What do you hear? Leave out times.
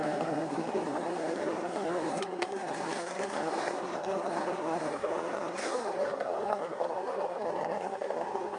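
Skateboard wheels rolling steadily over asphalt road, a continuous rough rumble.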